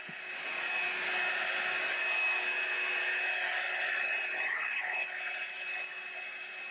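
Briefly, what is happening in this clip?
Revlon One-Step hot-air brush dryer running with a steady rush of air and a thin high whine, growing softer and louder as the brush is worked through the hair.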